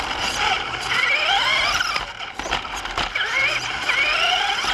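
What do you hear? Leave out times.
Traxxas Slash RC short-course truck heard from a camera mounted on it, its motor and drivetrain whining high and rising in pitch again and again as the throttle opens and closes through the laps.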